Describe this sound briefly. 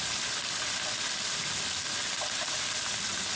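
Shredded salted fish frying in a stainless steel pan with a steady sizzle as it is stirred with a wooden spoon.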